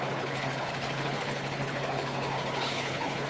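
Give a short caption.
Kenworth K104B prime mover's diesel engine running steadily as the oversize road train with its multi-axle low loader rolls slowly past. A few sharp clicks break through.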